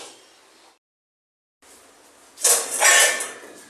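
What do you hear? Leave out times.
Thin corrugated steel sheet being handled: a sharp knock.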